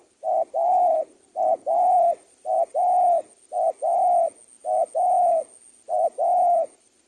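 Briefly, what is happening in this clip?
Spotted dove cooing.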